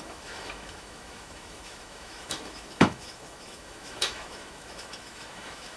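Steel parts knocking and clinking as flywheel bolts and a locking washer are fitted to the crankshaft flange: three sharp metallic knocks, the middle one about three seconds in the loudest and briefly ringing.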